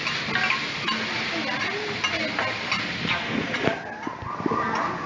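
Vegetables sizzling on a hot teppanyaki griddle while metal spatulas toss and strike them, with sharp clicks and scrapes of steel on the steel plate throughout.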